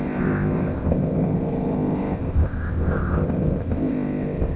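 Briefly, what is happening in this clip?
Dirt bike engine revving under riding, its pitch repeatedly climbing and dropping as the throttle is opened and the gears change.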